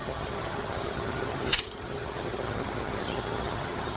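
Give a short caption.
Outdoor backyard ambience: a steady buzzing hum under a faint hiss.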